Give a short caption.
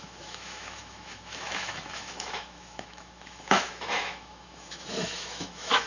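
Scattered light clicks, knocks and scratchy swishes of painting work: a brush working paint on a board and the board being handled.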